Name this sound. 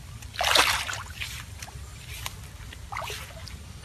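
water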